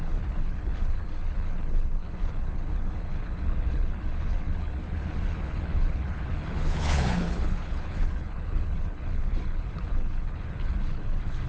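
Steady low rumble of a car driving, heard from inside the cabin. Two other vehicles pass close by with a short whoosh, one about halfway through and one near the end.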